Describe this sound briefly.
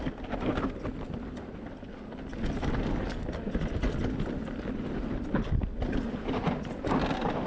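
Mountain bike rolling fast down a dirt trail, with wind rumbling on the microphone and the bike rattling and knocking over bumps. The noise swells and dips as the speed changes.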